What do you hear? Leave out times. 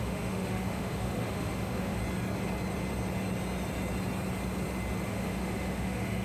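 Loud, steady machinery drone with a low hum and faint thin high whines, unchanging throughout: the running machinery of a ship's engine room.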